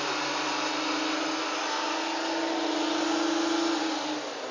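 Makita 2012NB portable planer-thicknesser running under load as a board edge feeds through its cutter head. The cutting sound ends about four seconds in, and the machine carries on running more quietly.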